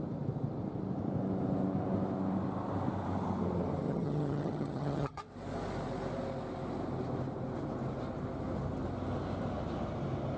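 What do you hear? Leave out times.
Heavy diesel trucks driving past on the road: first a Sinotruk Howo NX280 Sitrak.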